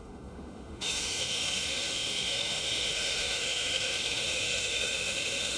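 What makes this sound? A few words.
spice grinder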